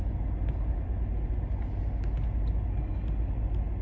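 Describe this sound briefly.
Steady low rumble of a GMC pickup truck heard from inside its cab.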